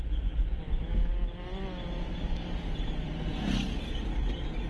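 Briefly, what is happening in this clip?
Road noise inside a moving car: a steady low rumble from the tyres and engine under an even hiss.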